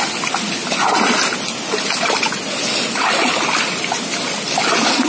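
Wading through shallow water in a flooded rice paddy: irregular splashes and sloshes about once a second as legs move through the water.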